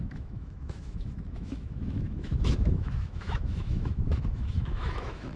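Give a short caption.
Metal camping cookware being handled and set down.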